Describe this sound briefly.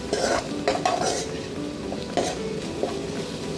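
Metal spatula stirring onion and green chilli–coconut paste frying in oil in a kadhai.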